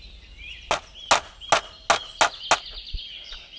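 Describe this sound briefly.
A blade chopping in quick repeated strokes.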